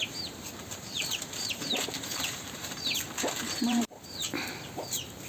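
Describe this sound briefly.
Chickens in a farmyard.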